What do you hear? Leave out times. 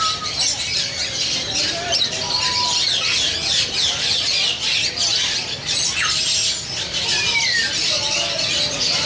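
Many small caged birds chirping and twittering at once in a dense, continuous chatter, with short whistled calls sliding up or down now and then.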